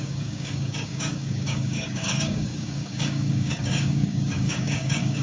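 Small van's engine running with a steady low hum, with irregular short crackles on top.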